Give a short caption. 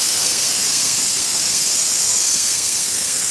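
Small handmade brass two-cylinder reciprocating engine running on compressed air from a hand-held air nozzle, with a loud, steady hiss of air.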